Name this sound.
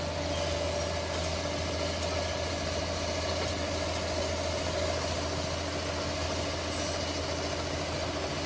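bulldozer engine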